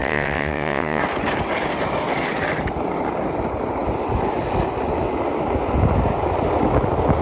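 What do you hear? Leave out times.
Loud, steady rushing and rumbling noise on the phone's microphone as it moves fast down the road.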